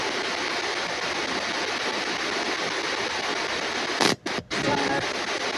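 S-Box spirit box ghost scanner sweeping radio channels: a steady hiss of static, cut off twice for a moment a little past three and a half seconds in, with a faint snatch of broadcast sound just after.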